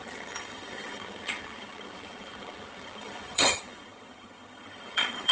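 Chopped tomatoes tipped from a bowl into a stainless steel mixer-grinder jar, giving sharp metallic clanks with a short ring: one a little past halfway, then two quick ones near the end.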